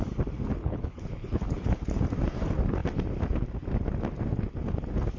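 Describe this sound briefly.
Wind buffeting the microphone of a camera riding on a road bike at speed.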